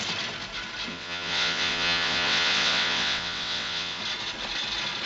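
A steady mechanical clatter of many fast, fine ticks, like running machinery.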